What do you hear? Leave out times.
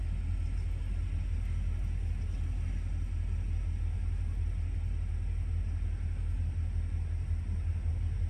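Steady low outdoor rumble.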